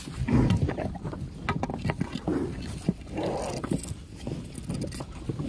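Cattle jostling at a concrete feed trough, with scattered sharp knocks and dull thuds at irregular intervals.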